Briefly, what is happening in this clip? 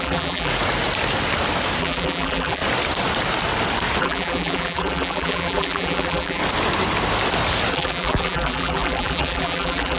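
Heavy rain falling on a wet road, a steady hiss with drops pattering. During the first part a vehicle engine's low hum runs underneath and fades out; after a break the rain alone carries on slightly quieter, with one sharp click late on.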